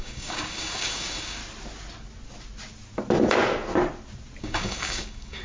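Hands handling a wooden album box and its contents: a rubbing slide first, then a few sharp wooden knocks about three to five seconds in as the wooden lid is set on the box.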